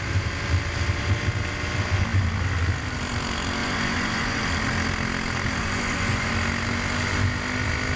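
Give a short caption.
Briggs & Stratton Animal single-cylinder four-stroke kart engine running hard at racing speed, heard on board.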